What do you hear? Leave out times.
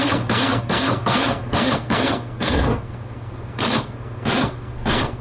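Power drill drilling holes for the seat mounting. The motor runs steadily, with about a dozen short, louder bursts as the bit bites.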